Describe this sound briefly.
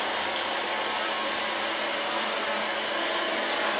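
Liectroux LL-302 robot vacuum cleaner running steadily, its suction motor giving an even, unbroken whirring noise.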